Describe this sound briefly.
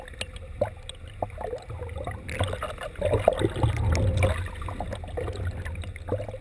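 Muffled underwater water noise heard through a camera's waterproof housing held just below the sea surface: a low rumble with scattered small clicks and sloshing.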